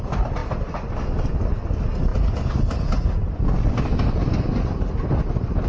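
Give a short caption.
An express train hauled by a WAP-7 electric locomotive passing at speed on the adjacent track, its wheels clattering over the rail joints. It blends with the rush of wind and the running noise of the train it is heard from, through an open carriage door.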